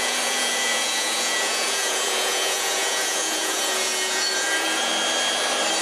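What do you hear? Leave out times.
Makita circular saw running along a guide rail, cutting through a wooden board with a steady whine and rasp.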